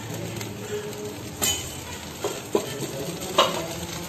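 Dosa batter sizzling on a hot iron tawa, with a few sharp clinks and knocks of metal utensils.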